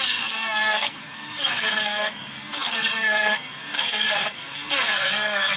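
Handheld Dremel-style rotary tool with a small cutting disc grinding into perlite-lightened concrete in about six short bursts, its pitch bending down within each one.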